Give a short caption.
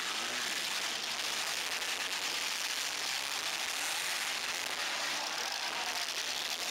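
Engines of several four-cylinder compact demolition derby cars running and revving together, a loud, steady din with pitches rising and falling.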